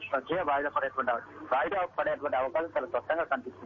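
A man speaking continuously over a telephone line, his voice thin, with the treble cut off.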